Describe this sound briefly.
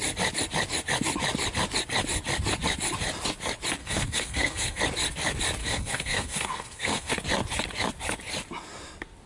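Bow drill fire-making: a cherry-wood spindle spun back and forth in a notched pine fireboard, giving a fast, rhythmic rasping squeak with every bow stroke. This is the friction that grinds hot charred dust into the notch until it forms a smouldering ember.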